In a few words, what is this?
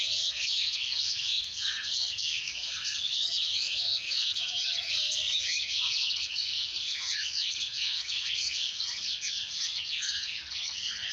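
birds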